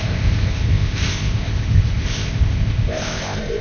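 Short hissing bursts repeating about once a second over a steady low rumble, with faint voices talking near the end.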